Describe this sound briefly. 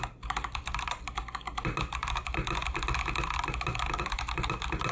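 Fast, continuous typing on a KBD8X MKII polycarbonate-case mechanical keyboard with Gazzew Boba U4T tactile switches lubed with 203g0 and MT3 Serika keycaps. The first part is typed on a POM plate in gasket mount.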